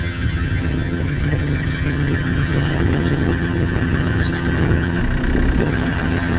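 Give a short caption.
Four-wheel-drive ute's diesel engine running at low revs as it crawls down a steep rocky track.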